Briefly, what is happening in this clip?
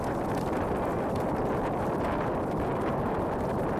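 Steady wind buffeting the microphone over the rush of water along a Sunfish sailboat's hull as it sails through chop, with faint knocks from small waves.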